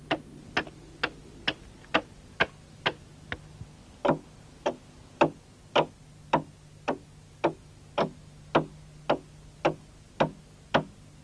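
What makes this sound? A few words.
axe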